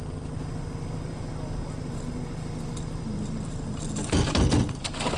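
Tohatsu outboard motor idling steadily at trolling speed, a low hum. About four seconds in, a brief loud scuffle and splash as the walleye is unhooked and handled for release.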